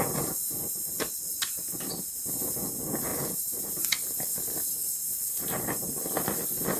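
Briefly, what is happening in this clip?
Welding torch fusing the steel edge of a car trunk lid: a faint steady hiss with irregular crackling and snapping of the molten metal.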